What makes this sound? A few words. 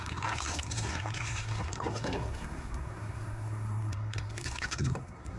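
trolling motor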